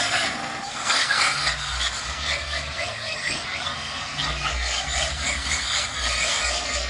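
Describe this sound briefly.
High-pitched whine of an electric RC car's motor, sweeping up and down over and over as the throttle is worked, with low rumbles of wind on the microphone.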